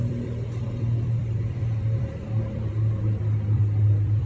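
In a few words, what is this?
machine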